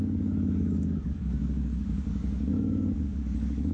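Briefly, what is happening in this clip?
Off-road vehicle engine running under load while riding.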